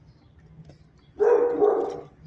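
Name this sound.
dog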